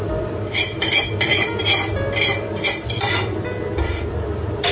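Chopsticks scraping and tapping against a wok as noodles are served out into a bowl: a run of quick clinks over the first three seconds, then one more near the end.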